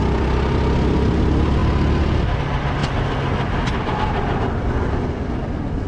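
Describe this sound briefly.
Go-kart engine heard from on board the kart.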